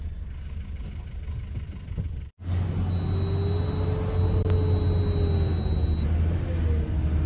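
A truck's engine and road noise heard from inside the cab while driving: lighter traffic noise at first, then, after a brief gap about two and a half seconds in, a steady, heavier low rumble.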